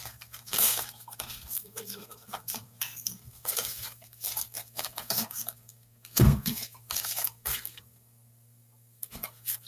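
Cardboard box being handled and opened by hand: irregular rustling, scraping and tearing of cardboard and packaging, with sharp knocks. The loudest bursts come about half a second in and about six and a half seconds in, and it goes mostly quiet near the end.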